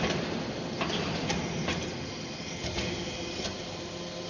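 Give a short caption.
Hydraulic briquetting press compacting aluminum scrap: the hydraulic pump unit hums steadily while the press cycles, with irregular sharp metallic clanks and clicks as the round aluminum briquettes are pushed out and drop onto the floor.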